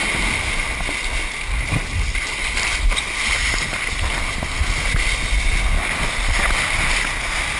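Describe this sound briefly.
Steady rush of water and wind from a twintip kiteboard planing across the sea, with a few soft knocks as the board meets the chop.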